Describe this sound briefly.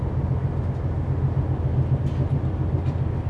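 Passenger train running along the line, heard from inside the carriage: a steady low rumble of wheels on rail.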